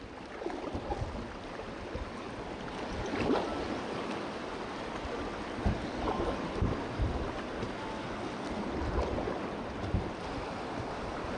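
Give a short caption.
Whitewater splashing against an inflatable raft.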